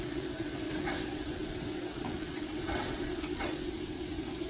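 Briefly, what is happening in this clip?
Harz narrow-gauge class 99.23–24 steam locomotive standing with steam up: a steady hiss of escaping steam over a steady low hum.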